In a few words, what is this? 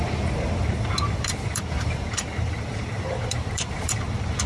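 car engine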